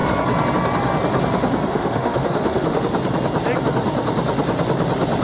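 Robinson R66 turbine helicopter running on the ground with its rotor turning: a rapid, even chop of the rotor blades.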